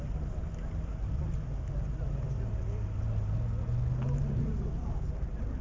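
KTM X-Bow's turbocharged four-cylinder engine idling, its pitch rising slightly about two and a half to three and a half seconds in and settling again near the end.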